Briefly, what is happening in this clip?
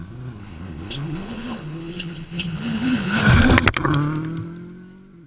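Gravel rally car approaching at speed, its engine note rising and falling as the driver works the throttle.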